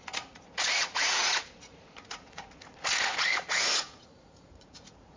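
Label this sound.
impact gun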